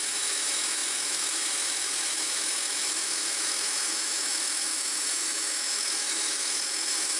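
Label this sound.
angle grinder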